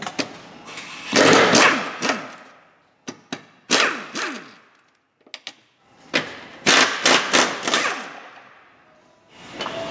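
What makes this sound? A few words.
impact wrench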